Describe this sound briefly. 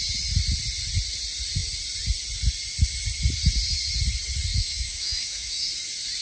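Outdoor ambience: wind buffeting the microphone in irregular low gusts over a steady high hiss.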